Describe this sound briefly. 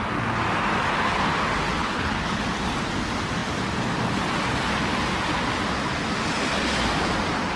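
Road traffic.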